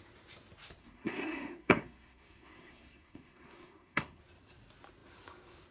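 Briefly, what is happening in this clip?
Wooden rolling pin knocking and rolling on a granite countertop as a ball of soft bread dough is flattened. There are scattered sharp knocks.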